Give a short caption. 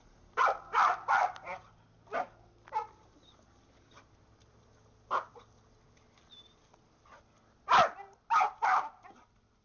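Kelpie-mix dog barking at a lawn sprinkler and hose: about a dozen short, sharp barks, coming singly and in quick runs of three or four.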